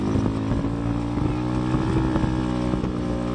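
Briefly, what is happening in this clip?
Motorcycle engine pulling away.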